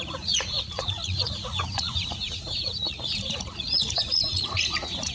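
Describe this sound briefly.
A flock of young chickens cheeping and clucking without a break as they feed, with a few sharper knocks here and there.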